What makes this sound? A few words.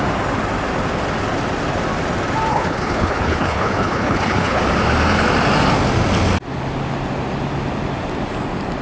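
traffic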